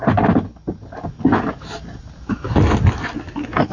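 Crinkling and knocking from a plastic poly mailer package being handled as a pair of scissors is brought in and laid on it: a run of uneven rustles and taps, with the loudest knock a little under three seconds in.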